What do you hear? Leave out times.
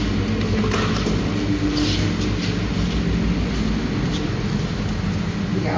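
Rice-noodle sheet steaming machine running: a steady motor hum and low rumble from the drive and conveyor belt, with a few faint clicks and creaks.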